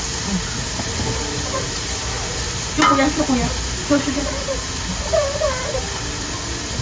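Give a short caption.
Food sizzling steadily on a hot barbecue grill.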